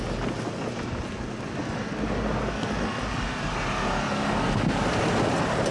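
Subaru XV's four-cylinder boxer engine and tyres as the car slides sideways on snow, its wheels spinning and spraying snow in a steady rushing noise that grows a little louder near the end.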